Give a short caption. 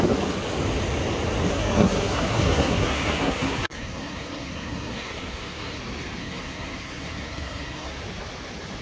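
Sea surf breaking and washing up a sandy shore, with wind on the microphone.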